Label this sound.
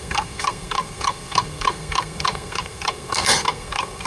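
clock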